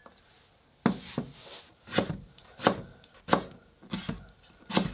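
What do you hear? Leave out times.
Steel chef's knife chopping on a plastic cutting board. First comes quick dicing of onion.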